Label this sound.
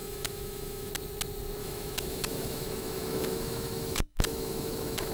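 radio static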